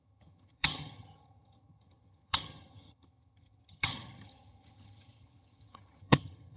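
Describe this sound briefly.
Fence staples being worked out of a wooden fence post with fencing pliers.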